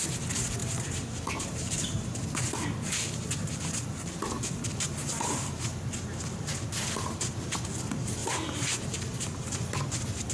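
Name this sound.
tennis rally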